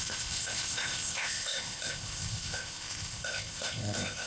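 A metal spoon scrapes and knocks against a wide steel pan in a quick, even rhythm of about three strokes a second. It is stirring sliced onion and pimento peppers frying in sizzling oil.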